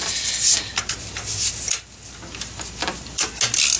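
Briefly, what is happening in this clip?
Irregular metal clinks and clicks of a ratchet, extension and spark plug socket being fitted and worked in an engine's spark plug wells to take out the old plugs.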